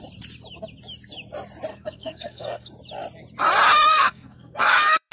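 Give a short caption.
A hen squawking loudly in distress while a bird of prey grapples with it, with wing flapping.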